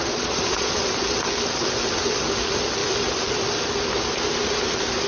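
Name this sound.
frying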